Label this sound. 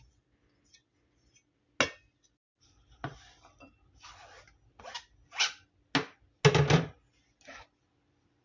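kitchen knife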